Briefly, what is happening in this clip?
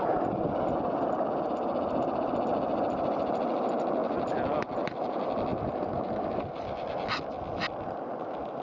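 Skateboard wheels rolling on an asphalt path: a steady, loud rolling roar with a few scattered clicks from the board over small bumps.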